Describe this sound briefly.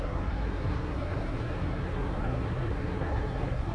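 Steady low rumble of a vehicle driving along a paved road.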